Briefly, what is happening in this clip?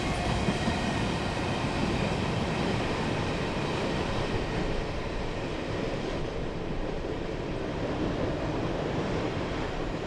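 Loaded covered hopper cars of a freight train rolling past on jointed track, wheels clicking over the rail joints with a faint high wheel squeal.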